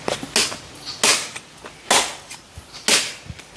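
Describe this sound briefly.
Wood being chopped with a blade for the fire.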